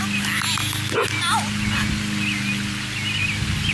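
Dog giving a quick burst of barks and yips about a second in, the last one loudest: the mother dog barking in protest at not getting treats. Birds chirp and a steady low hum run behind.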